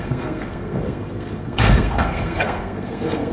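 A loaded barbell set back onto the hooks of a squat stand: one loud metal clank about one and a half seconds in, dying away quickly, over low hall noise.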